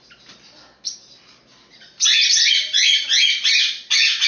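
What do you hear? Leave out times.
Small parrots chirping: a few scattered short calls.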